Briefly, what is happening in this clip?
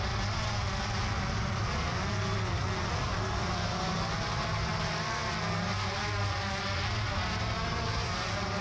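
DJI Phantom 2 quadcopter's motors and propellers running, heard close up through its own mounted camera: a loud, steady buzz whose pitch wavers up and down as the throttle shifts.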